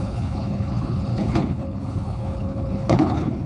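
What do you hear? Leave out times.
Hidromek 230LC H4 crawler excavator running as it swings its boom and bucket down into a trench.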